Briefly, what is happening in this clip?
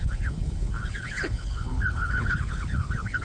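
A flock of Canada geese and goslings calling softly in short, scattered bursts.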